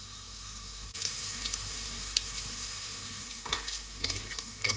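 Whole spices (cumin and coriander seeds, bay leaves, cardamom, cinnamon) sizzling with a fine crackle in hot oil in a stainless steel pot: tempering the spices. A spoon stirs them a few times in the second half.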